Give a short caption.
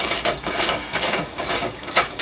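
Socket ratchet cranking the screw of a scissor jack.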